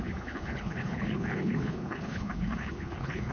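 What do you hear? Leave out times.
Brown rats rustling and nibbling in grass and dry leaves: many small, irregular clicks and crackles.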